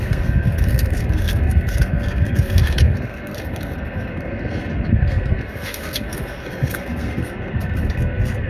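Close-up chewing and lip-smacking on extra-crispy fried chicken wings, with scattered crunchy clicks and paper wrapper rustling, over a steady low rumble inside a car.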